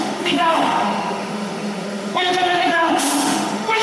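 A man's voice calling out twice: a short call about half a second in, then a longer, drawn-out call from about two and a half seconds.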